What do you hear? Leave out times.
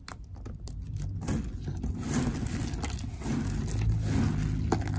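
Crumbled soap pieces and shavings crunching and crackling as hands squeeze, crumble and stir the pile.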